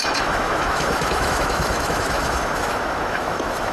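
A few light clicks and taps of cylinder-head studs being handled and threaded by hand into a Honda GX-series engine block. The sharpest click comes just after the start and two more come near the end, over a steady faint hiss.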